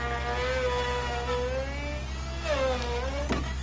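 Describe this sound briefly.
Corded Makita electric saw cutting through OSB wall sheathing.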